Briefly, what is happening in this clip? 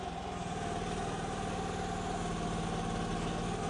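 Mini excavator's Briggs & Stratton gas engine running at a steady speed, with the sound swelling a little a couple of times as the machine works.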